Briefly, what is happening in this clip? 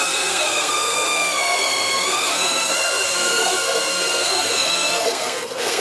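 Electric hand drill running steadily as its bit bores lengthwise into a threaded iron rod, fed slowly with light pressure and oil.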